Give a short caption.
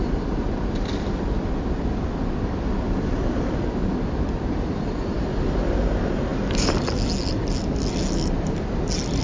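Steady wind rumble buffeting the microphone.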